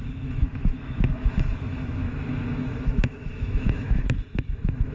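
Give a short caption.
Wind and riding noise on a GoPro microphone on a fat bike crossing beach sand.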